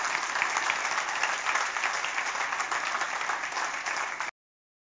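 Audience applauding, a dense patter of clapping that cuts off suddenly near the end.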